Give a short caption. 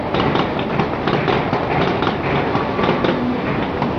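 Paper bag making machinery running: a dense mechanical clatter of quick, irregular clicks over a low rumble.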